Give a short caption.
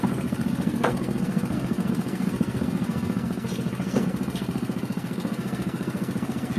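Go-kart's small engine idling with a steady, rapid putter.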